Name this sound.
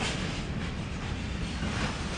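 freight train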